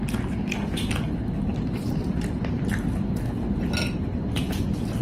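Close-miked eating sounds: soft, wet chewing and scattered mouth clicks of someone chewing prawn meat.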